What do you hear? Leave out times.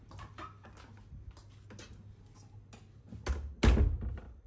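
Scattered clicks and knocks from someone moving about a small room, over a steady low hum.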